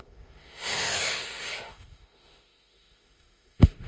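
Firecrackers strapped to a toy airplane going off: a hissing spray of sparks about a second in, then one sharp bang near the end. They go off one at a time rather than together.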